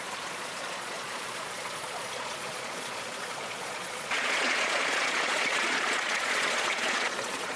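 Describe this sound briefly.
Shallow rocky stream running and splashing over stones in a steady rush.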